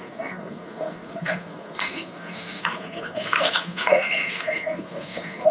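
Pencil strokes scratching on paper: a sharp click about one and a half seconds in, then a run of short scratchy strokes that stop near the end. A faint, regular ticking runs underneath.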